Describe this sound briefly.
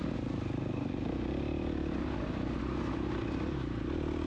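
KTM 350 XC-F dirt bike's single-cylinder four-stroke engine running under load as it is ridden hard, the revs rising and falling, with clatter from the bike over rough ground.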